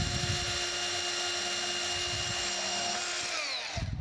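Cordless portable band saw cutting through brass rod stock held in a bench vise, its motor running at a steady pitch. Near the end the cut finishes and the motor winds down, falling in pitch.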